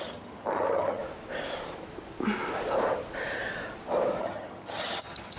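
A woman's effortful breathing during a dumbbell exercise: several short, breathy exhales about a second apart. Near the end, two short high beeps from an interval timer mark the end of the work period.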